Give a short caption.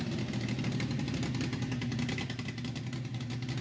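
Toyota 2JZ-GE naturally aspirated inline-six that has just been started by jumping its starter wire by hand.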